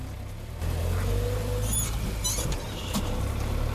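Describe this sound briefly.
UAZ off-road vehicle driving.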